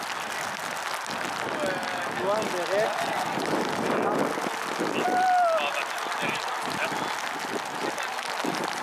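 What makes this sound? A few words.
voices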